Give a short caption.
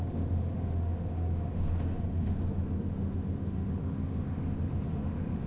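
Mercedes-Benz O 530 Citaro city bus's diesel engine running under way.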